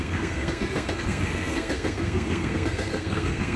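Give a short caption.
Loaded coal hopper cars of a freight train rolling past close by: a steady rumble with the clatter of wheels on the rails.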